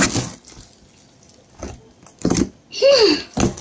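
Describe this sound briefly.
Sticky homemade slime being kneaded and pulled by hand, giving short wet clicks and smacks as it pulls away from the fingers.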